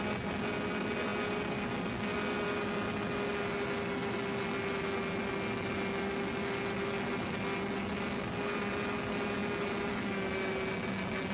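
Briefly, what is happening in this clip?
O.S. .61 SF two-stroke glow engine of an RC plane, heard close up from the camera mounted on the plane, running steadily at high power in flight. Its pitch wavers slightly now and then as the plane manoeuvres, over a constant rush of air.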